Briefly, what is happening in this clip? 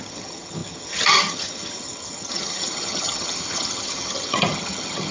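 Silicone spatula stirring thick chicken gravy in a nonstick pot.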